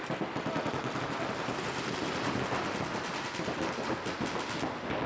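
Paintball markers firing in rapid streams, a dense, unbroken rattle of shots.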